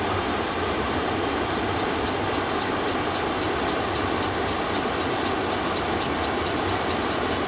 YuMen Gate, 埔里鎮成功里 - Rivers and cicadas
The sound of the stream, Rivers and cicadas, Bridge
Zoom H2n MS+XY +Spatial audio
Puli Township, Nantou County, Taiwan, 27 July 2016